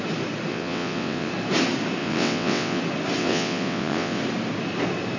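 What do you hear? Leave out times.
R160 New York City subway train pulling slowly into a terminal station, running with a steady rumble and a faint steady whine.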